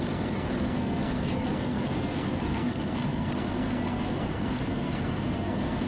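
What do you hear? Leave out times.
Steady low rumble of a Gautrain electric commuter train running along the track, heard from inside the carriage.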